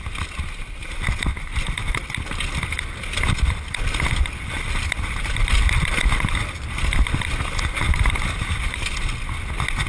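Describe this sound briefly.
Mountain bike ridden fast down a rough dirt trail, heard from on the bike: continuous rattling with frequent sharp clacks and knocks as it hits bumps, under a steady rush of tyre and wind noise on the microphone.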